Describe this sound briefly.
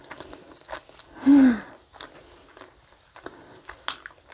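Close-miked chewing of a sweet potato cheese bread stick, with soft wet mouth clicks and small crunches.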